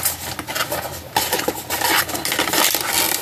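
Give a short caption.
Cardboard product box being pulled open by hand and its clear plastic case slid out.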